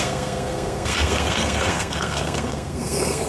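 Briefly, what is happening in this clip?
Small anthill stones being handled by hand, clicking and scraping against each other as they are gathered up for grinding.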